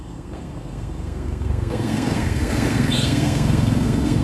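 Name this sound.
vehicle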